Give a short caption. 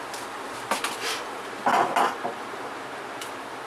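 Metal kitchenware clattering: a series of short, irregular clinks and knocks.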